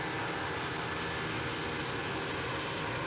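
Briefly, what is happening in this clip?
Airbus A320's IAE V2500-A1 turbofan engines winding up to takeoff power.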